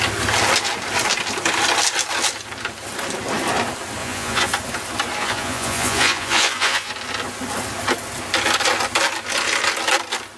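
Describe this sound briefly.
Fishing boat's engine running with water churning and splashing alongside, and scattered knocks and rattles of gear.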